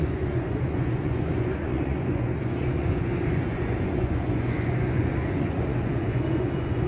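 Steady low rumble of outdoor background noise at a constant level, with no distinct events.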